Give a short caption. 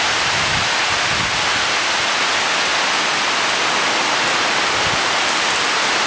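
Steady rain falling on leafy trees.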